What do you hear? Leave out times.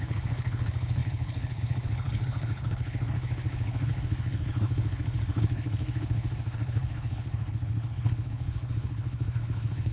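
Ducati 1199 Panigale's 1198 cc Superquadro V-twin idling steadily, a rapid even beat of firing pulses.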